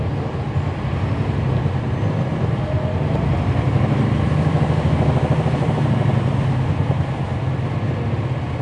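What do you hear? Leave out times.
Inside a 2011 NABI 416.15 transit bus with a Cummins ISL9 diesel engine and a ZF EcoLife six-speed automatic transmission.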